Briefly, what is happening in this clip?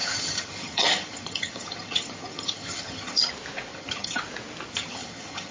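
A woman coughing during a meal.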